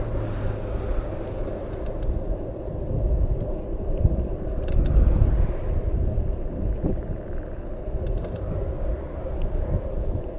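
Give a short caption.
Wind rushing over the microphone of a camera mounted on a moving bicycle, with steady tyre and road rumble.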